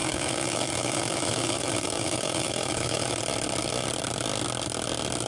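Caster wheel spinning freely in its metal bracket: a steady whirring rush that starts abruptly with the hand spin and slowly fades as the wheel loses speed.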